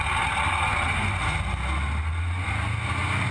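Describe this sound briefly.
Sandrail's engine running as it is driven along, a steady low drone.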